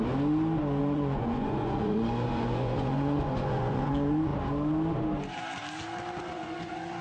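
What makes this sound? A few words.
car engine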